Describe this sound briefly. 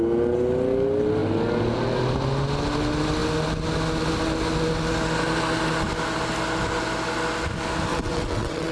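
Vintage Comair Rotron Gold Seal AC axial muffin fan spinning up.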